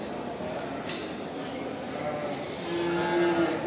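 Sheep bleating in a crowded pen, with one longer held bleat about three seconds in, over the steady din of a busy livestock market.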